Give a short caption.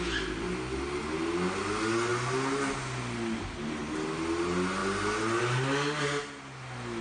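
Turbocharged 1.6 EcoBoost four-cylinder of a Ford Fiesta ST180 with a stainless tubular exhaust manifold, revving hard on a rolling road.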